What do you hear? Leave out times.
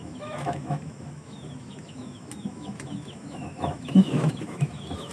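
Birds chirping in the background: many short, falling chirps repeat throughout.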